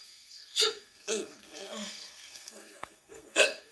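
A person's voice making two short, sharp, loud sounds, one about a second in and one near the end, with brief quieter voiced sounds between them.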